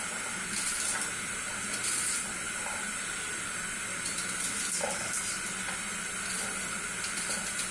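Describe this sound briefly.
Small kitchen knife slicing a red onion held in the hand: short, crisp cutting scrapes at irregular intervals, over a steady faint hiss.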